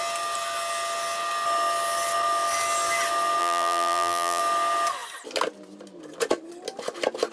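SawStop cabinet table saw running with a steady whine over a hiss; the sound drops away abruptly about five seconds in. A scatter of sharp clicks and knocks follows.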